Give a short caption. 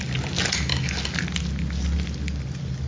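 Hands squeezing, kneading and pressing glossy slime full of small beads and short plastic straw pieces, giving a dense run of sticky clicks, pops and crackles.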